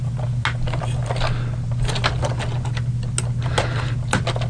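Scattered light clicks and taps of LEGO plastic parts as hands pry at the locomotive's roof section to get at the battery box, about six sharp clicks with the loudest near the end, over a low steady hum.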